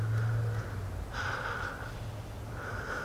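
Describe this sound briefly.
A person breathing close to the microphone.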